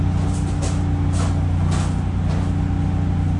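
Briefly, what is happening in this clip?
Portable generator engine running steadily under a light load, with several brief light clicks and taps.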